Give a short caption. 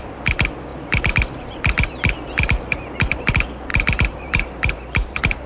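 Telegraph instrument clicking out a Morse code message on the line, in rapid runs of sharp clicks broken by short pauses.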